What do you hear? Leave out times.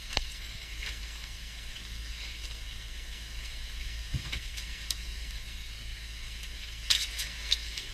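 A fishing longline runs out through an automatic baiting machine on a boat deck: low wind rumble under a fast, dense stream of crackling clicks.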